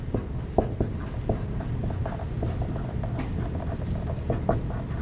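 Dry-erase marker writing on a whiteboard: a run of short, irregular taps and strokes, with one brief higher scrape about three seconds in.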